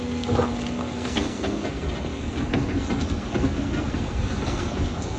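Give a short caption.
Caterpillar 349F excavator's C13 diesel engine and hydraulics working under load as the bucket digs into the ground at a stump, with a steady whine over the rumble and scattered knocks and clanks.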